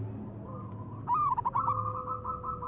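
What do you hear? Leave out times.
Zebra dove (local perkutut) cooing.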